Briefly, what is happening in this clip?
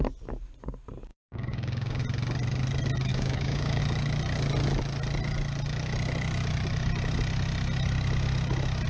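ATV engine running steadily at a constant pull while towing a dirt bike on a strap, heard from the towed bike with wind and tyre noise. A few scattered knocks and clicks come before it.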